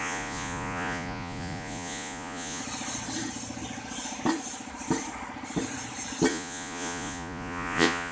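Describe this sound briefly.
Sharp hammer blows and metal clinks as a small tyre is worked onto its steel wheel rim with a sledgehammer and tyre lever.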